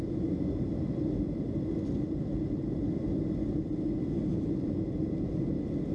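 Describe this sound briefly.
Steady cabin roar inside a Boeing 757-200 airliner in flight: engine and airflow noise from its Rolls-Royce RB211 engines, heard from a window seat. It is a deep, even roar with a faint high whine over it.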